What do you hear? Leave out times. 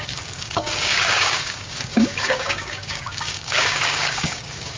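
Hands swishing leafy greens around in a stainless steel bowl of water: sloshing and trickling with occasional splashes and drips, breaking off abruptly a few times.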